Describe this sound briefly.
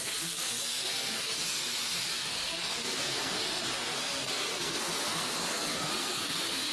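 Steady, even hiss of industrial machinery, with no distinct knocks or strokes.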